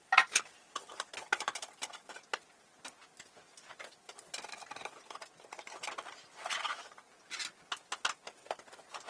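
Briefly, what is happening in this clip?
A spatula scraping and tapping against a metal muffin top tin, prying out baked egg patties that stick to the pan, with irregular clicks and short scrapes.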